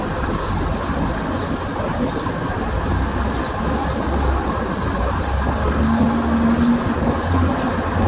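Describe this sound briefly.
Bulldozer engine running with a low rumble.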